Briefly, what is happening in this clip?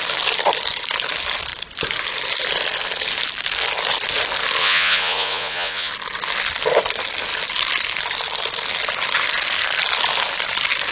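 Thick macaroni and cheese stirred with a wooden spoon in a pot, close up.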